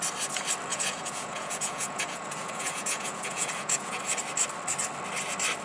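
Handwriting: a steady run of quick, irregular, scratchy pen strokes, as an equation is written out.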